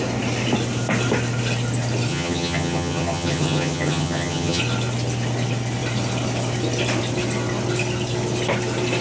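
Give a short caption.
Aquarium filter running: steady trickling water with a constant low hum, and a few short drips or clicks.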